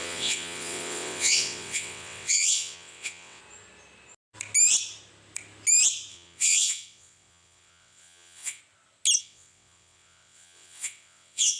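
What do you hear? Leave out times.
Caged lovebird giving short, sharp squawks and chirps at irregular intervals, some in quick pairs.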